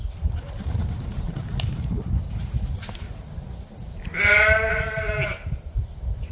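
A sheep bleats once, about four seconds in: one long wavering call, over a steady low rumble.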